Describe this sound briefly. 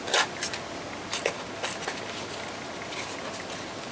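Cardboard being torn and peeled apart by hand in a series of short, irregular rips with pauses between them, to give the pieces torn, distressed edges.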